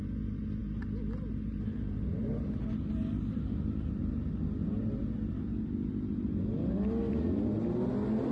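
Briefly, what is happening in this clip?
Racing sport motorcycles on a start line.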